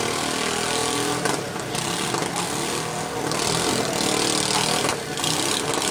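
Riding lawn mower engines running together, with their pitch rising and falling a little as they rev.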